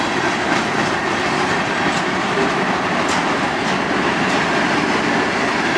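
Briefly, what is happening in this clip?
Freight train of covered hopper cars rolling past: a steady rumble of steel wheels on the rails with scattered clicks.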